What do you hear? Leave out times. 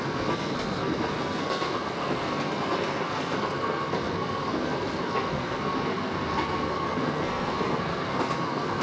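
Shin-Keisei 8000 series electric train running on jointed track, heard from the cab: steady running noise with irregular clicks of the wheels over rail joints and a steady high whine.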